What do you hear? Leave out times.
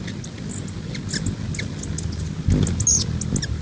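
Several hummingbirds at a feeder giving many sharp, high chip calls and quick squeaky chatters.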